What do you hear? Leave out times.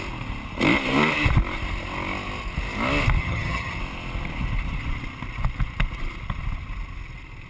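Dirt bike engine revving up and down with the throttle and gear changes while being ridden, heard from a camera on the handlebars, with knocks and clatter from the track.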